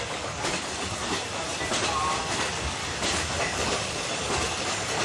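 Running noise of a JNR 50-series passenger coach heard from inside the car, with the wheels clicking over rail joints about every second and a quarter.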